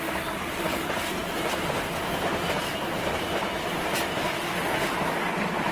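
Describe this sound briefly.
Diesel-hauled container freight train passing close by at speed.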